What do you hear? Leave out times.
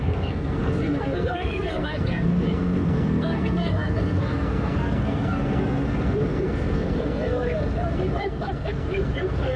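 A motor vehicle's engine running steadily.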